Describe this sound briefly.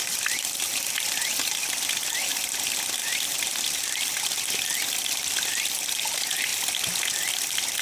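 Small waterfall trickling and splashing into a shallow rocky brook, with a steady high drone of cicadas behind it.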